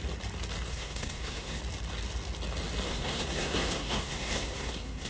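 Crinkling and rustling of plastic-bagged clothing being handled and searched through on a shelf.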